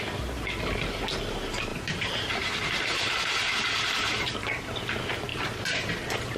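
Close-miked eating sounds: wet chewing and lip smacks with light clicks of a fork, and a sharper clink near the end. A soft slurp of drink through a straw comes about three seconds in.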